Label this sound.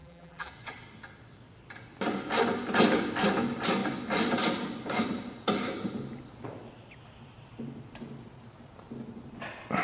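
power drill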